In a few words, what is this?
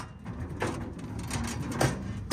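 tool drawer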